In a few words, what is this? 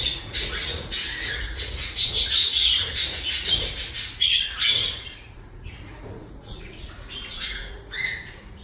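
cockatiel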